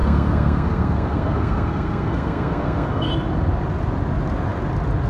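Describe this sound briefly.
Busy road traffic passing close by: cars, motorcycles and auto-rickshaws, with a steady rumble of engines and tyres. Short vehicle horn toots sound several times.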